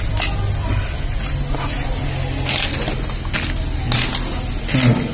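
A large knife cutting and scraping pieces of singed duck on paper: a string of short, irregular cracks and scrapes with some paper crinkling.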